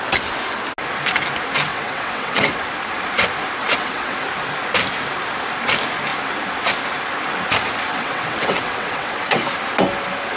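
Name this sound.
hand tool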